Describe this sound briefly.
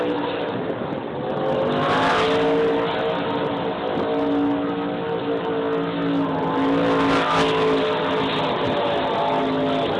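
NASCAR stock car's V8 held at high revs while it spins donuts with the rear tyres smoking.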